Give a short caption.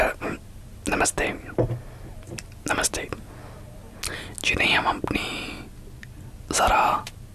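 A man whispering in short, breathy phrases close to the microphone, with faint mouth clicks between them.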